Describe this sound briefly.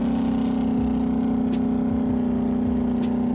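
Polaris Sportsman 850 High Lifter ATV's twin-cylinder engine running under way at a fairly steady speed, its pitch drifting a little up and down with the throttle.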